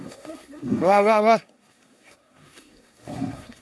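A bull bellows once, a short loud call about half a second in.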